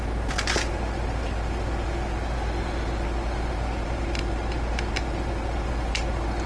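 A few light clicks and taps of small precision screwdrivers and repair tools against a phone's screws and frame, over a steady low hum. The sharpest click comes a little past five and a half seconds in.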